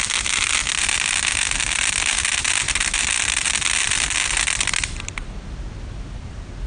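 Ground fountain firework spraying sparks: a steady hiss with rapid crackling that cuts off about four and a half seconds in, followed by a couple of last crackles.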